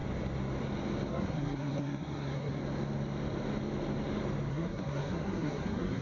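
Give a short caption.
Small single-engine propeller airplane's engine and propeller droning steadily, heard from inside the cockpit with airflow noise.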